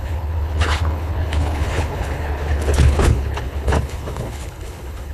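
Handling noise: a steady low rumble with a few knocks and rustles, the loudest a double thump about three seconds in.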